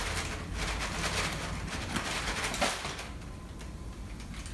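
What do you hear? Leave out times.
Wax paper rustling and crackling as a glued wire-and-wood speaker stator is lifted off the jig.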